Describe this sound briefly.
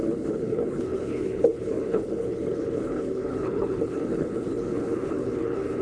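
Doosan DX140 excavator's diesel engine running steadily at a low rumble, heard from the cab.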